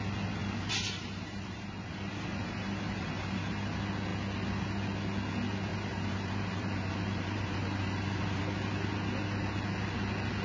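CC300 diesel-hydraulic locomotive running with a steady low drone as it pushes a train of coaches slowly along the flooded line, over a hiss of rain. A brief sharp hiss about half a second in.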